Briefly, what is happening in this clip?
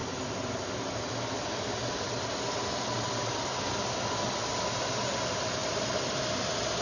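Industrial web-converting machine running at speed, rolls of paper or film feeding through its rollers, with its trim-extraction blower: a steady mechanical hum with faint whining tones.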